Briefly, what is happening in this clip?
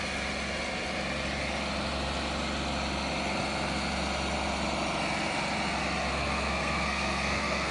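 Farmtrac 4x4 tractor's diesel engine running steadily as it hauls a loaded trailer through mud, its note rising and falling slightly.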